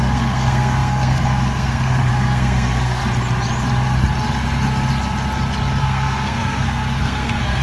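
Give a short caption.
Kubota M6040SU tractor's four-cylinder diesel engine running steadily while pulling a rotary tiller through the soil. It fades gradually as the tractor moves away.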